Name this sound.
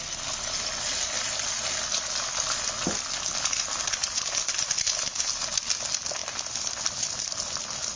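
frying egg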